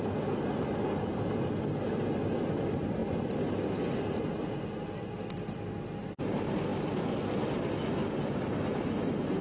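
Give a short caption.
Punni Grain Cruiser combine harvester running under load while harvesting wheat, its engine and threshing and straw-making machinery making a heavy, steady noise.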